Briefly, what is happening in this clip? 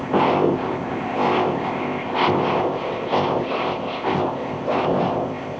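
Two double-headed steam locomotives pulling away, their exhausts out of beat with each other.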